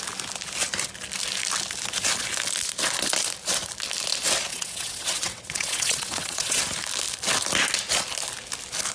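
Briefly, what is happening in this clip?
Hands squeezing, pressing and stretching white bead-filled slime, the beads giving a dense crackle of small pops.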